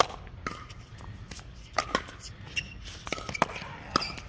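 Pickleball rally: paddles striking the hollow plastic ball, a string of sharp pops roughly every half second, two in quick succession about two seconds in.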